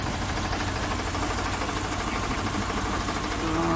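An engine running steadily at idle close by, loud, with an even chugging pulse. A short tone rises and falls over it near the end.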